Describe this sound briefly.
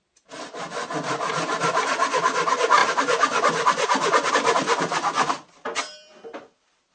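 Japanese-style hand saw cutting through a wooden broom handle held in a plastic miter box.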